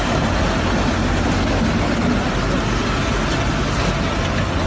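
Fast-flowing floodwater rushing, a steady loud noise with a deep rumble underneath.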